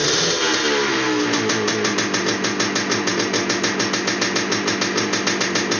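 Single-cylinder two-stroke engine of a 1974 Yamaha DT360A enduro motorcycle running, its pitch wavering as the throttle is worked, then settling about a second in into a steady idle with a fast, even popping beat. The carburetor still needs jetting adjustment.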